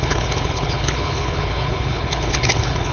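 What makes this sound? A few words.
screwdriver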